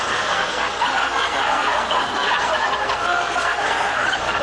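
Many voices overlapping at once, a steady mix of chatter and laughter.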